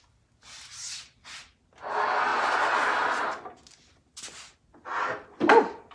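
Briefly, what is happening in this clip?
A wooden piece of furniture being turned around on its work surface.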